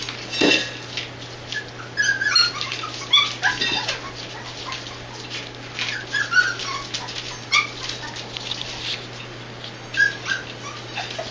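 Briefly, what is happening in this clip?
Young puppies whimpering and squeaking in short, high calls, with newspaper crinkling and rustling under their paws.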